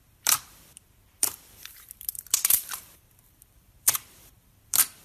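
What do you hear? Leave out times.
Clear slime with foil flakes being poked and squeezed by hand, making sharp sticky pops and clicks.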